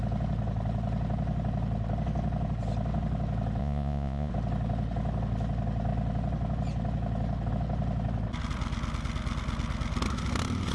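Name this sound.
motorcycle exhaust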